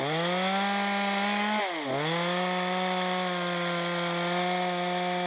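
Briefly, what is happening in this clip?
Stihl chainsaw running at full throttle while cutting into an oak log.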